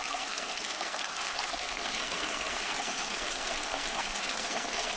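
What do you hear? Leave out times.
Flowing stream water, a steady rushing trickle with no change over the whole stretch.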